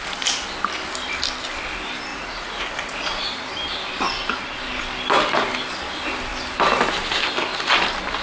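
A few sharp clicks and knocks of snake fruit being handled in a plastic basket, the loudest about five seconds in, over faint bird chirps.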